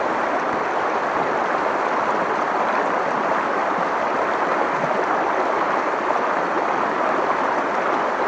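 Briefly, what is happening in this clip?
Shallow river running fast over rocks in a riffle: a steady, even rush of water.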